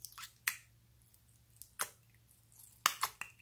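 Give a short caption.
Clear glitter slime squishing and popping with small wet clicks and crackles as it is worked in and drawn out of a clear plastic tub.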